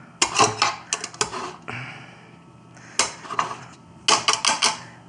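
Lemon scraped across a rasp zester resting on a steel mixing bowl: short scraping strokes that come as groups of sharp ticks, the loudest group near the end.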